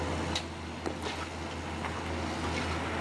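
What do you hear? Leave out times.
Excavator at work: its diesel engine runs with a steady low hum under a dense clatter of metal and rock knocking. The sound changes abruptly several times.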